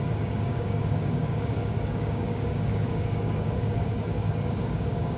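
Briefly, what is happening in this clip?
Steady engine drone: a constant low rumble with a few fixed higher tones running over it, unchanging throughout.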